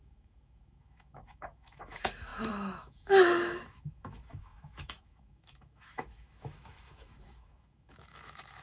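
Paper pages of a printed planner being handled and leafed through: rustling, light taps and clicks, with a louder burst about three seconds in that has a short voiced sound in it.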